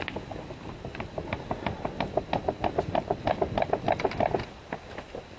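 Hand-held bellows-style air pump worked in quick strokes, about six a second, puffing air onto campfire coals to heat them up. Each stroke gives a short puff with a faint squeak, and the pumping stops a little before the end.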